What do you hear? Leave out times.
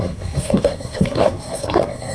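A dog licking the inside of a glass bowl.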